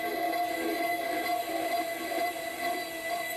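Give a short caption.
CNC 6040 router's spindle running with an end mill cutting into an aluminium plate: a steady whine with a high hiss and scraping cutting noise.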